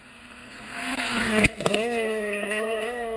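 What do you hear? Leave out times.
A rally car at full throttle approaching and passing on a tarmac stage, its engine note climbing and dropping through the gears.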